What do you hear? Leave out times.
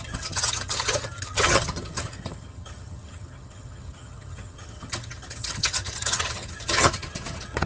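Foil trading-card pack wrappers crinkling as packs are torn open and the cards handled.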